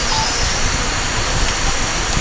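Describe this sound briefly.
Forest insects calling.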